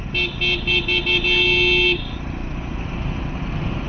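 A vehicle horn sounds four quick short toots, then one longer blast of most of a second. Underneath is the steady running, road and wind noise of the motorcycle being ridden.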